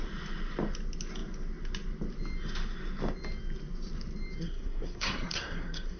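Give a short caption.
Scattered small clicks and scrapes of a utility knife blade shaving the plastic limiter caps off the high and low mixture screws of a Husqvarna 353 chainsaw's carburetor.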